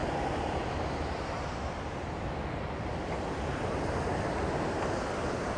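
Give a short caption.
Sea surf breaking and washing up a sandy beach in a steady roar of noise, with wind rumbling on the microphone.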